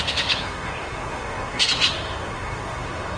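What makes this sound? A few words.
bird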